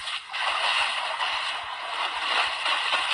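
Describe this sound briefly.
A large hooked fish thrashing at the water's surface.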